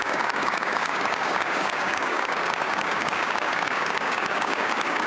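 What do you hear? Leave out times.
A large crowd of people applauding.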